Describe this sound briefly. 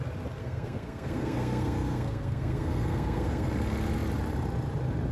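Off-road vehicle engine running at a steady cruise on a gravel road, with a constant low rumble of engine, tyres and wind.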